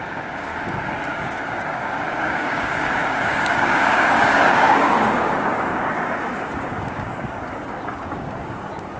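A car passing close by on the street, its tyre and engine noise swelling to a peak about four and a half seconds in and then fading away.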